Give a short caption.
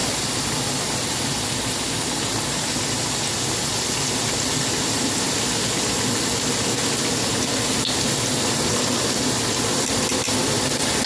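Breaded sundae rolls deep-frying in a pan of oil: a steady sizzle.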